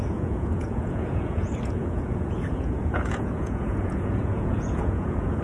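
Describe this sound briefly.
Outdoor ambience: a steady low rumble with a few faint short chirps.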